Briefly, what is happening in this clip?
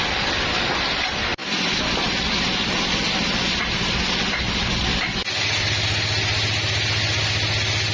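Large vertical band sawmill running: a steady dense whir of its motor and blade.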